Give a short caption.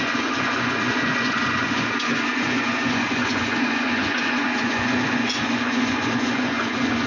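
Electric meat grinder running steadily under load with a constant hum, its auger grinding chocolate pieces and pressing them out through the plate.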